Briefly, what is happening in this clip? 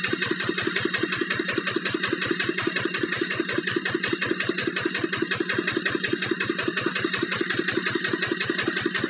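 Single-cylinder diesel engine of a two-wheel walking tractor running steadily with a rapid, even thudding beat, the tractor bogged in mud.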